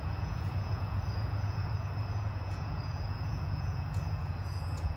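Outdoor night ambience: a steady low rumble with faint crickets chirping and a few faint clicks.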